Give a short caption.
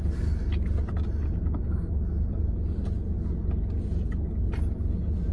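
Car engine idling, a steady low rumble heard inside the cabin.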